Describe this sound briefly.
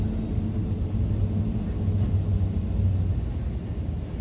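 Cabin noise of a Boeing 737-500 on its landing rollout: a loud, steady low rumble of the engines and the wheels on the runway as the jet decelerates.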